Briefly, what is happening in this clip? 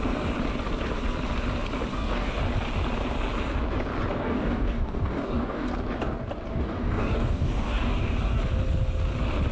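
Mountain bike descending a dirt trail: steady, loud wind rush on the camera microphone mixed with tyre and suspension rumble from the trail surface.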